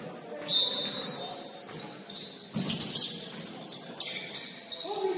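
Basketball shoes squeaking on a hardwood gym floor during play, in short high squeaks, with a dull thud just under three seconds in.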